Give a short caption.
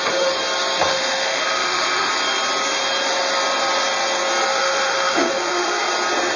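Roomba robot vacuum running with a steady whirring hum and a couple of light knocks.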